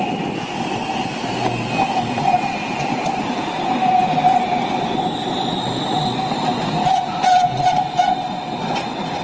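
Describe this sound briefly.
Alstom Citadis low-floor tram running on curved track.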